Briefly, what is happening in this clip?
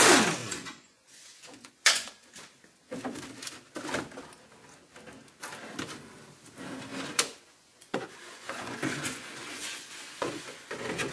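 Sheet-metal exhaust heat shield of a BMW E46 being worked loose and pulled down from the underbody: irregular clanks, knocks and crinkling scrapes of thin metal, with tools clattering.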